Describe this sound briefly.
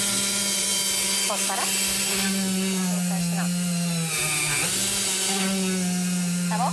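Flex-shaft rotary tool (micro-grinder) running at high speed with a small drill bit, boring holes one after another in a plastic pipe.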